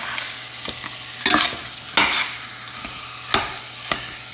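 Metal spatula scraping and knocking against a stainless steel saucepan while stirring a thick mashed sweet potato mixture frying in butter, with a faint sizzle. There are several sharp scrapes about a second apart, the loudest a little after a second in, over a steady low hum.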